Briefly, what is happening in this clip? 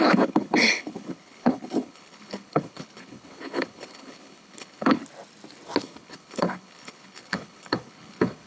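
Hard plastic Schleich animal figures handled by hand on a tabletop: scattered clicks and knocks as they are set down and tapped against the surface, with several longer stretches of rustling and scraping handling noise.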